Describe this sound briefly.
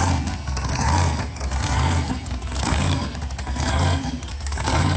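Supercharged big-block V8 of a 1960s Chevrolet C10 running with a heavy, lumpy cam lope.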